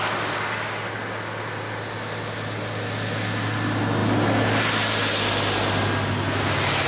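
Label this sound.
road traffic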